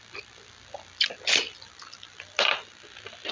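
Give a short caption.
Close-up eating sounds: chewing and wet lip smacks as a handful of rice and curry is eaten by hand. They come as an irregular scatter of short, sharp clicks.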